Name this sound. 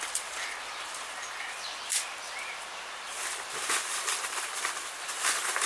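outdoor ambience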